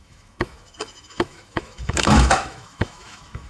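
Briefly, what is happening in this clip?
Computer mouse clicking, single sharp clicks at irregular intervals.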